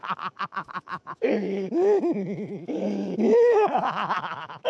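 A person laughing: a fast run of short 'ha's for about a second and a half, then long laughs that swoop up and down in pitch.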